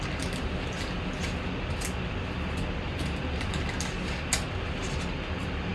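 Trading cards being handled, slid and set down on a tabletop, making faint scattered clicks and ticks, with one sharper tap about four and a half seconds in, over a steady low hum.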